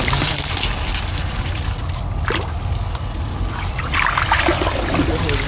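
Shallow ditch water splashing and trickling as hands rummage through floating water plants. It is busiest at first, eases off, then picks up again near the end.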